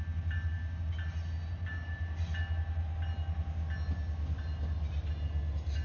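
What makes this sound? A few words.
freight train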